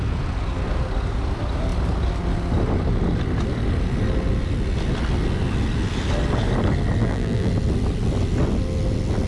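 Steady wind rumble on the microphone with road noise from a bicycle ride, with a few faint clicks in the second half.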